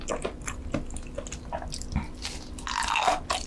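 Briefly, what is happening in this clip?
Close-miked chewing of raw dotted gizzard shad sashimi eaten bones and all: a dense run of rapid, crisp crunches as the small bones break.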